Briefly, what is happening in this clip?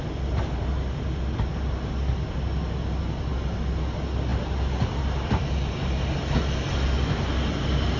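Class 52 'Western' diesel-hydraulic locomotive's twin Maybach engines running as the train rolls along, a steady low drone.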